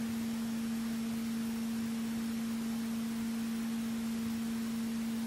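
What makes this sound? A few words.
hum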